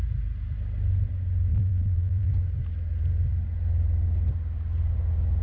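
Side-by-side UTV engine idling while parked: a steady low rumble.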